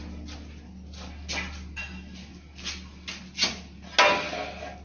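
Several irregular knocks and clatters, the loudest about four seconds in with a short ringing tail, over a steady low hum in a bare tiled room.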